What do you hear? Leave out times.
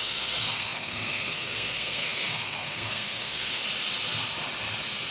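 Compressed-air mist coolant sprayer on a lathe, hissing loudly and steadily as it sprays the cutting tool.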